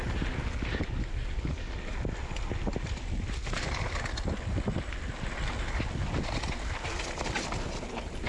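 Wind buffeting the microphone: a loud, steady low rumble with uneven gusts.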